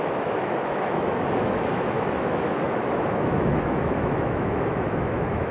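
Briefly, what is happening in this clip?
Ocean surf breaking and washing up a sandy beach, a steady rush of noise, with wind buffeting the microphone in low rumbles.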